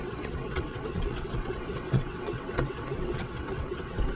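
KitchenAid stand mixer's motor running steadily at about half speed, turning the plastic dasher inside the frozen ice cream maker bowl as custard is churned. A few sharp ticks come through here and there over the hum.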